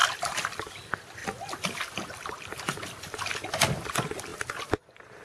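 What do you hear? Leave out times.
Pool water splashing and lapping as a Weimaraner puppy paddles, with irregular small splashes.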